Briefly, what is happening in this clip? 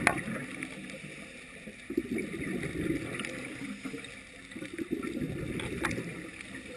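A scuba diver breathing through a regulator, heard through a GoPro's underwater housing.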